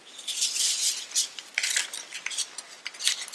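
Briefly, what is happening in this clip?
Sheet of tissue-foil origami paper crinkling and crackling as it is folded and creased by hand, in irregular bursts of rustle with sharp little crackles.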